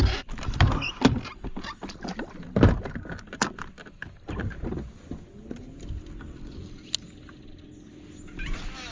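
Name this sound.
trolling motor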